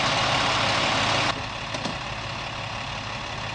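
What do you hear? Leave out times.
Idling fire and rescue truck engines.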